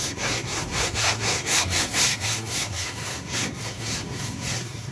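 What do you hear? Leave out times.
A paintbrush stroking over the sanded, primer-coated wood of a boat's inside.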